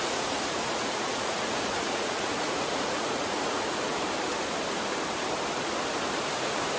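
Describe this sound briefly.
Steady, even rushing ambient noise with no distinct events.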